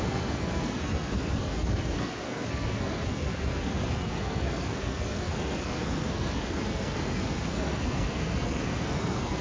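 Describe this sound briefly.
Bridal Veil Falls at Niagara Falls pouring down close by: a loud, steady, even rush of falling water.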